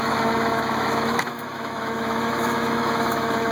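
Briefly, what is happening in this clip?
International Cub tractor's four-cylinder engine running steadily at a constant pace while pulling cultivators through the soil.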